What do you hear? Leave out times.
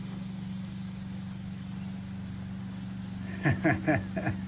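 A steady low engine-like hum, with faint liquid pouring through a mesh strainer.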